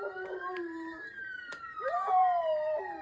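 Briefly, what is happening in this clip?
Police car siren wailing, sweeping slowly up and down.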